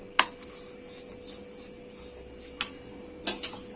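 A spoon stirring a coarse, dry peanut-and-spice stuffing in a steel bowl, the spoon clinking against the metal a handful of times, with two clinks close together near the end.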